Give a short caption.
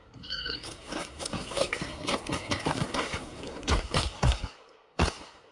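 Competition pistol fire during a practical shooting stage: shots in quick pairs and short strings of two to four, separated by pauses while the shooter moves to new positions, each crack trailing off briefly.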